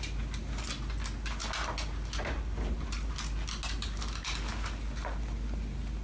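Dog's claws clicking irregularly on a hardwood floor as it walks about, with a few sharper clicks standing out.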